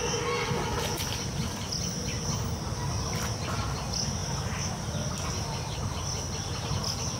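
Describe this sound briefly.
Steady high-pitched chorus of insects.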